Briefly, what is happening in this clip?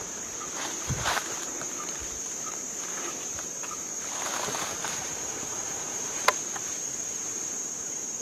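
Steady high-pitched chorus of forest insects.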